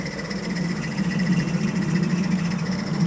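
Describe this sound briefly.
Mamod Double Fairlie live-steam locomotive running in steam.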